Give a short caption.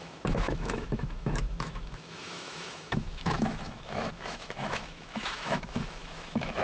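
Flat stones knocking and scraping against one another as they are shifted and set by gloved hands on a dry stone wall: a few irregular clunks and scrapes.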